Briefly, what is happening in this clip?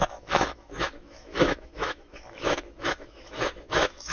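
Close-miked crunching and chewing of frost-coated ice discs.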